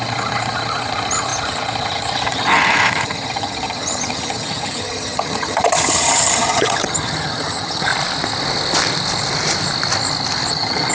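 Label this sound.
camera handling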